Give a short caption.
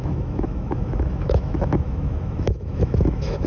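Car road noise heard inside the cabin while driving on a wet, snowy road: a steady low rumble with scattered short clicks and knocks.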